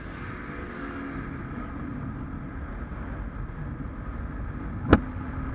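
Motorcycle engine running at road speed with wind noise on the microphone, growing gradually louder. A sharp click about four and a half seconds in.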